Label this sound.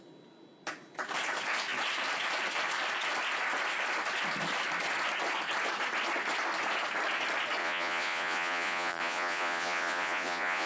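audience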